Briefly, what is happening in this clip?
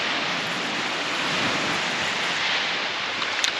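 Gulf surf washing steadily onto a sand beach, with wind on the microphone. Two faint sharp clicks come late on.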